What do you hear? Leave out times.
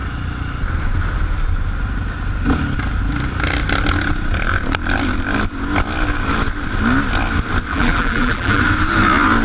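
KTM off-road motorcycle engine running under changing throttle, its pitch rising and falling.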